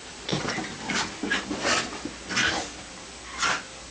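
Two dogs play fighting, giving a string of short growls and barks, the loudest one near the end.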